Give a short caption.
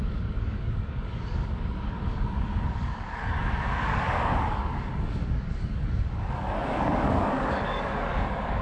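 Wind buffeting the microphone of a camera on a moving bicycle, a steady low rumble throughout.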